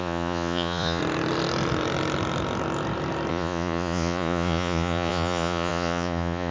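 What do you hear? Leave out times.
Honda CG 125's single-cylinder four-stroke engine running steadily while riding, over an even rush of noise.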